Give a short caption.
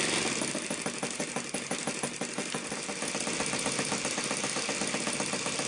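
Yamada YS FZ-53 single-cylinder four-stroke glow model engine idling low, around 1,300 rpm, on an O.S. G5 glow plug kept powered, in a steady, regular run of firing pulses.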